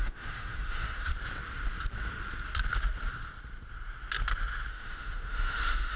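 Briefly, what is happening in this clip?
Wind rumbling on a helmet-mounted action camera's microphone while skiing a slalom course, with the steady scrape of skis on packed snow. Several sharp clacks, some in quick pairs, as slalom gate poles are struck.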